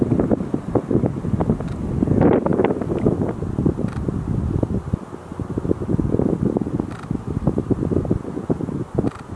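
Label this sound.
wind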